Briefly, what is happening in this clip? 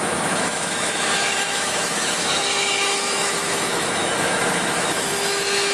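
CNC router's 9 kW HSD spindle cutting steadily.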